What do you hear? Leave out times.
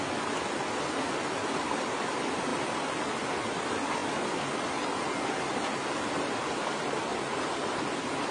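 Steady rushing of a stream.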